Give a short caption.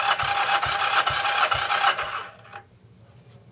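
Starter motor cranking a 1974 Kawasaki KZ400 twin with both spark plugs out and the throttle open.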